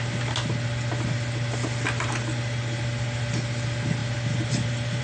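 A few sharp plastic clicks from a baby's ride-on toy as its side knob is turned: two in the first second and a close pair about two seconds in. A steady low hum runs underneath.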